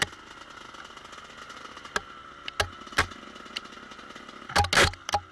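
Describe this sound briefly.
1986 Kawasaki KX125's single-cylinder two-stroke engine running under way, its revs rising and falling as it rides a rough trail.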